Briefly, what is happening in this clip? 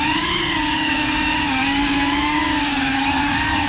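Small FPV drone's motors and propellers whining in flight, the pitch wavering up and down with the throttle.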